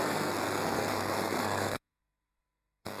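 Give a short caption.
Amateur radio FM receiver static.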